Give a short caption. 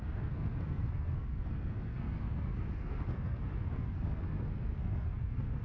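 Steady low rumble of wind buffeting a camera microphone mounted on the outside of a moving car, mixed with the car's road noise, as it drives through a road tunnel.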